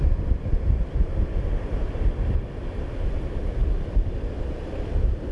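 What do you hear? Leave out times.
Wind buffeting the microphone.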